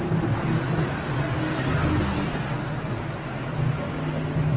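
Steady machine noise: a motor's low hum under an even hiss.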